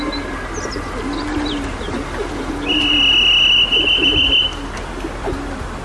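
Racing pigeons at the loft cooing again and again in low, rolling calls, with small birds chirping faintly. A steady high tone sounds for about two seconds midway.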